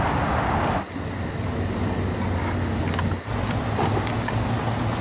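Insects in the woods: a steady high trill with rapid, even high-pitched pulsing above it, and a few faint clicks.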